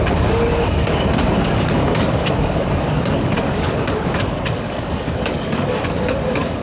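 Sn3 model logging train rolling along the track, its wheels clicking irregularly over rail joints, about two or three clicks a second, over a low rumble that slowly fades as the train moves away.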